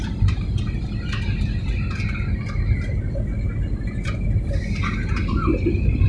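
Steady low rumble of a jet airliner's engines and airflow heard inside the passenger cabin during the climb, with a few faint clicks.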